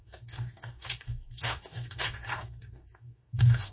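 Foil wrapper of a trading-card pack being torn open and handled, a run of quick crinkling crackles, with one louder knock about three and a half seconds in.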